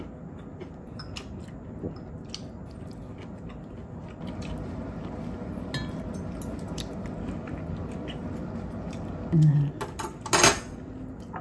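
Stainless steel chopsticks clicking and tapping against ceramic bowls and plates while eating, in scattered light clicks, with one louder clatter of tableware near the end.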